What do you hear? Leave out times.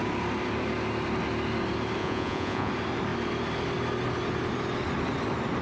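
Rental kart engine heard onboard during a race lap, running hard.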